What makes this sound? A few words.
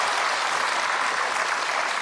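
crowd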